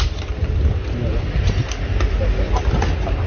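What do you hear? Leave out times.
Hard plastic cordless drill bodies knocking together as they are shifted and set down on cardboard.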